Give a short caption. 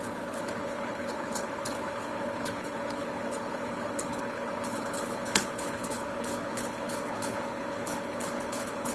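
Microwave oven running with a steady hum while the items inside burn with an open flame, crackling and ticking throughout.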